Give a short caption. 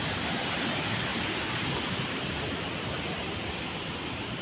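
Steady, loud rushing of floodwater pouring out through the open spillway of a brimming dam reservoir, mixed with wind on the microphone.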